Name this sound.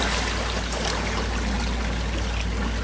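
sea waves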